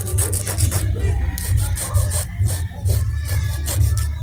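Emery board rasping across dry skin on the toes in quick, repeated short strokes, faint, over a steady low hum.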